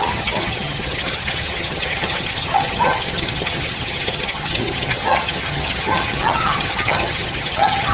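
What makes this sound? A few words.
water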